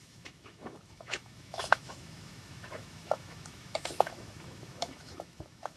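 Wooden spatula stirring food in an aluminium camping pot, with irregular light knocks and clicks as it strikes the pot's sides.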